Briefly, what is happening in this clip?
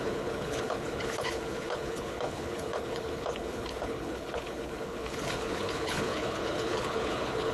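A car being driven, heard from inside the cabin: a steady engine and road hum.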